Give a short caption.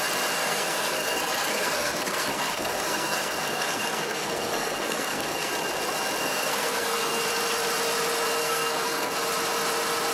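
Tractor-driven Kobashi Gaia XRS751 levee-plastering machine at work, its PTO-driven rotary disc and plastering drum churning wet mud into the paddy levee over the tractor engine's steady running.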